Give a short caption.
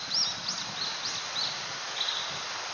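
Male blue-and-white flycatcher singing.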